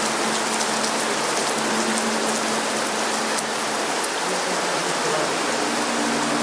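Steady rain falling on wet pavement and trees: a constant, even hiss with scattered drop ticks.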